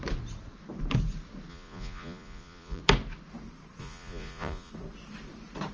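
Slow footsteps on the wooden floorboards of a temple veranda, about one step a second, each a hollow wooden knock; the heaviest step falls about three seconds in.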